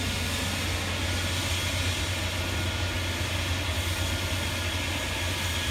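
Eurocopter EC135 rescue helicopter running on the ground with its rotor turning before lift-off: a steady low rotor drone under a constant high turbine whine.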